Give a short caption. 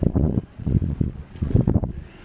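Wind buffeting the microphone in irregular gusts.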